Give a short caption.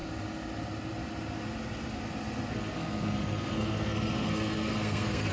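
Tata 2518 tipper truck's diesel engine running under load as the truck crawls through wet mud.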